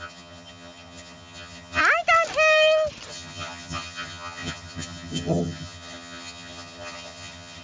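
Dog close to the microphone giving a few short high yips that rise in pitch, then one held whine. A brief low rumble follows, with faint scattered ticks.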